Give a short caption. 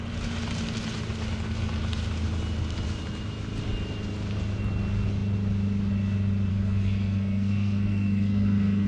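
Engine drone of a fast workboat running at speed, with the rush of its hull and wake through the water and a faint high whine that slides slightly downward.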